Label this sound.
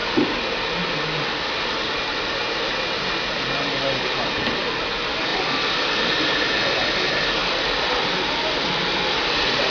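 hair dryer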